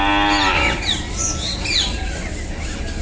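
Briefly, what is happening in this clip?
Domestic water buffalo lowing.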